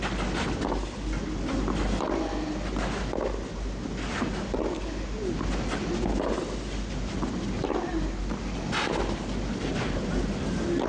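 Tennis ball struck back and forth with rackets in a baseline rally on a clay court: sharp single hits roughly every one to two seconds.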